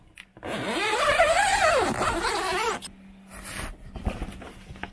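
Grow tent zipper pulled open in one long rasp from about one to three seconds in, its pitch rising and then falling as the pull speeds up and slows. A few light knocks follow.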